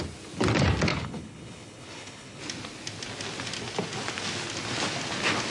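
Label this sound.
door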